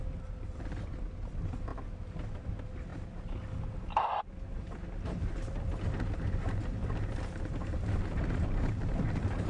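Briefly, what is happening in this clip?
Pickup truck cab while driving a dirt road.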